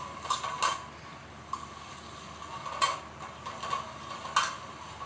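Metal ladle scraping and knocking against an aluminium pot while stirring sliced onions frying in oil: short irregular scrapes, about eight of them.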